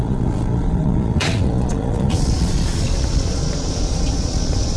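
A plastic toilet seat drops onto the stainless-steel bowl of an M7 railcar toilet with one sharp clack, over the steady rumble of the moving train. About a second later a steady hiss starts: the toilet's flush beginning.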